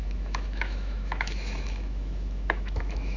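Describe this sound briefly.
Plastic water bottle being handled and capped: scattered small clicks and crinkles of the thin plastic and cap, over a steady low hum.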